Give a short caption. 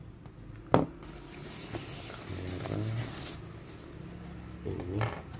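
Dashcam packaging and parts being handled and unwrapped by hand: plastic rustling and scraping, with a few sharp clicks and knocks.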